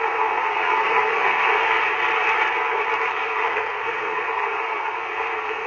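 Freight train cars rolling past and away on the rails, heard as a steady, muffled rushing noise through a narrow, tinny old film soundtrack.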